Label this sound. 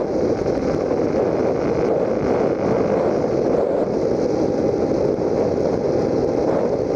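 model airplane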